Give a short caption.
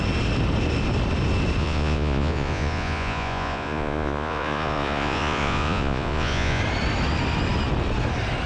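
Traxxas e-Revo electric RC monster truck driving: its motor and drivetrain give a high whine that rises in pitch each time it speeds up, happening several times, over a steady low rumble of wheels and wind.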